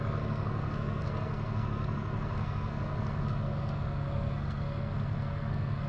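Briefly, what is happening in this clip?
Tractor engine running steadily, heard from inside the cab.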